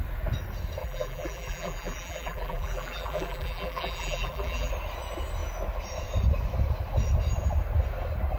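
A distant GWR diesel multiple-unit train running past, a steady low rumble with thin high-pitched squeals from its wheels coming and going. The rumble swells about two thirds of the way through.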